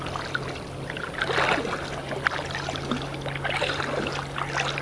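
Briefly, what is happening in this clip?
Kayak paddle strokes.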